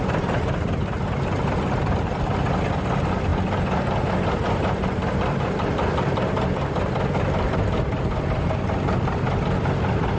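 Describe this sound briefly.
Antique farm tractor engines running steadily as the tractors drive past one after another, among them a John Deere 70's two-cylinder engine.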